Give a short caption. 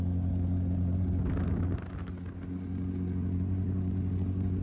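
Sport motorcycle engine running at a steady pitch while riding.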